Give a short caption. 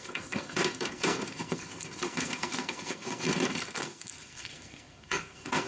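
Phillips screwdriver turning out the motherboard screws in a steel desktop computer case: a string of irregular clicks, scrapes and small metal taps and rattles, with short pauses between screws.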